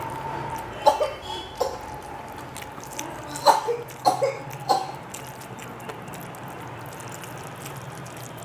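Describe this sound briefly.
A person eating rice and curry: chewing and small wet clicks and smacks throughout.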